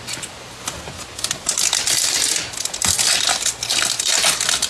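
Crinkling and tearing of a baseball card pack's wrapper being torn open by hand, a run of crackles starting about one and a half seconds in.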